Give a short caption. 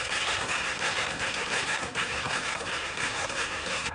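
Quadruped robot dog's leg motors and gearing running as it walks: a steady faint whine under rapid, dense mechanical clicking and ticking.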